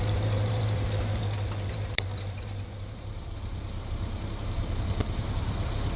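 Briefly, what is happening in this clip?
Renault 103-54 tractor pulling a Fahr M60T trailed combine through barley, its engine and the combine running steadily with a continuous low drone.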